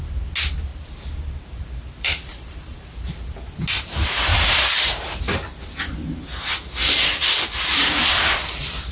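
A few short, sharp snips of scissors trimming a puppy's coat, with soft rustling of fur and handling in between.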